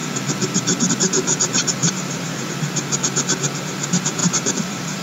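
Crayon rubbed quickly back and forth on paper while colouring in: faint rhythmic scratching, about five strokes a second, in two runs with a short pause near the middle.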